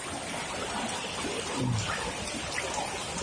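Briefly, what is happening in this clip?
Heavy rain pouring steadily onto flooded paving, a constant even hiss.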